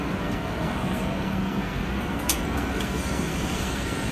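Steady low machinery hum of a factory hall, with a held low tone under a rumble, and a single sharp metallic click about two seconds in.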